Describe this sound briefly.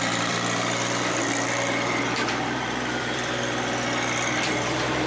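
Compact loader tractor's engine running steadily under work, its pitch shifting a few times as it drives and works the loader.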